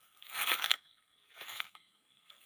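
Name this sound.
footsteps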